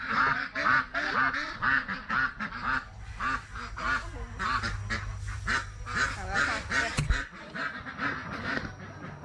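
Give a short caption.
A flock of ducks quacking continuously, many calls overlapping in a rapid, unbroken chatter.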